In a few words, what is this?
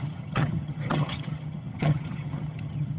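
digging bar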